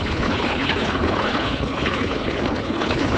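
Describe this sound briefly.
Mountain bike riding a dirt singletrack: tyres running over the rough trail and the bike rattling with many small knocks over bumps, with wind noise on the microphone throughout.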